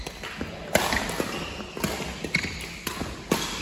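Badminton rally on an indoor wooden court: several sharp racket hits on the shuttlecock, with short squeaks of shoes on the floor, echoing in the hall.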